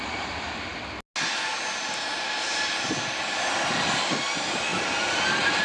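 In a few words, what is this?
jet airliner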